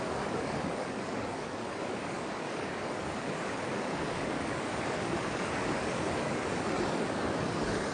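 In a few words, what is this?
surf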